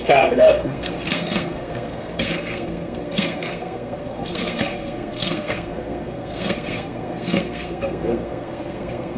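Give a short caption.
Kitchen knife chopping scallions on a wooden cutting board.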